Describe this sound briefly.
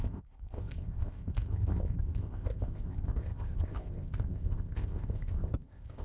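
Kayak paddle blades dipping and splashing in calm water, with drips off the blades, over steady wind noise on the microphone.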